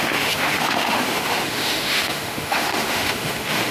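Nylon carry bag rustling and scraping as a folded tent cot is pulled out of it, with several sharp clicks and knocks from the cot's metal frame being handled.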